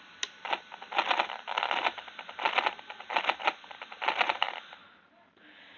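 Brushless RC car motor clicking and stuttering in short bursts as throttle is applied, without spinning up; the owner suspects the motor is fried.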